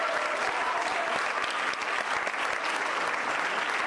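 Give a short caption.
Audience and cast applauding.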